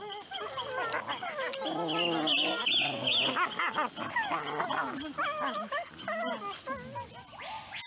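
Wolf pups whining and squealing as they nurse at their mother, a continuous run of overlapping calls with the highest squeals about two and a half seconds in.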